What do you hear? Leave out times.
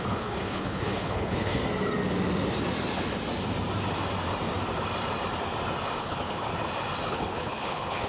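A JR Freight DD200 diesel-electric locomotive passes at speed, hauling a long train of Koki 107 container wagons. The wheels run over the rails with a steady, loud rolling noise as wagon after wagon goes by.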